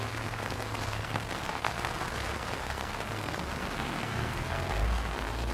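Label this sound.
rain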